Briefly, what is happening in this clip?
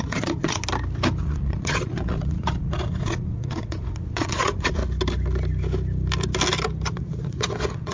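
Scissors cutting through a thin plastic drink bottle: a run of irregular snips with the plastic crackling as it is cut.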